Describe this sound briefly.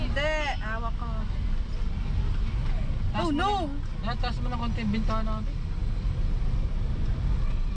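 Steady low rumble of a moving car, engine and road noise heard from inside the cabin, with short high-pitched voice sounds coming and going over it.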